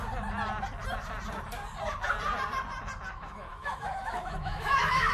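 Several children laughing and snickering in mocking laughter, their voices overlapping, louder near the end.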